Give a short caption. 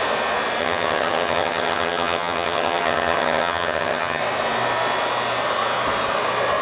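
Belt-driven lathe taking a boring cut through a cast-iron steam engine casting with a boring bar.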